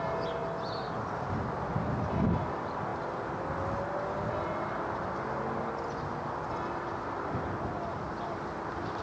Cimetière de Niévroz, Niévroz, France - Cemetary ambience
Distant bells, footsteps.
Tech Note : Sony PCM-M10 internal microphones
France métropolitaine, France, 23 July 2022